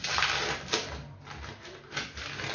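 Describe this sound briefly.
Baking paper rustling and crinkling in uneven bursts as it is peeled and pulled from the underside of a chocolate sponge cake.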